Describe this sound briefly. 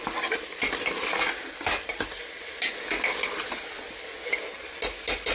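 Mutton rogan josh frying in a pot with a steady sizzle, while a spoon scrapes and knocks against the pot as the meat is stirred.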